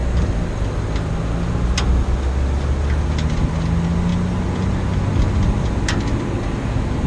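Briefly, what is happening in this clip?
Steady low rumble of rooftop background noise.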